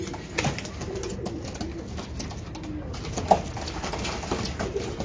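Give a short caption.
Domestic pigeons cooing in a coop: low, repeated warbling coos from several birds.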